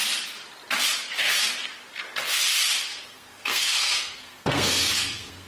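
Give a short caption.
New, stiff-bristled push broom sweeping dried clay dirt across a concrete floor.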